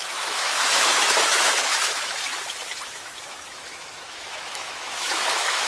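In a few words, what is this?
river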